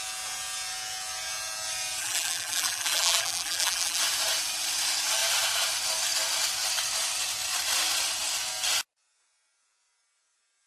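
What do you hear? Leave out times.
Handheld electric shaver buzzing steadily as it is run over a moustache.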